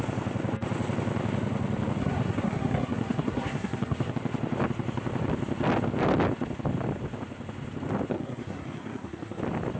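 Chinook tandem-rotor heavy-lift helicopter hovering overhead with a log slung below it, its rotors giving a loud, fast, steady beat. A brief louder rush comes about five and a half to six and a half seconds in.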